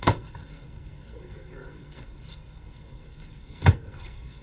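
Trading cards being handled over a table: a sharp tap about a third of a second in, a louder one near the end and a third just after it, as cards are knocked or set down, over a steady low hum.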